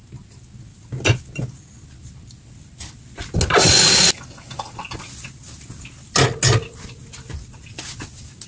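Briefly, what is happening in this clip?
Kitchen handling sounds as sliced gimbap is moved onto a ceramic plate: a few light knocks and clatters.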